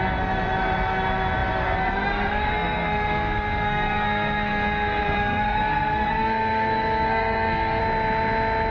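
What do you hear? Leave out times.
Electric motor and propeller of a Hobbyking Bixler RC plane whining steadily in flight, heard from the camera on its nose, over wind rushing past the microphone.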